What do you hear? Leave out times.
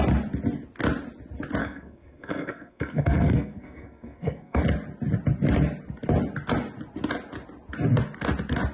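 GAN Megaminx being turned one-handed.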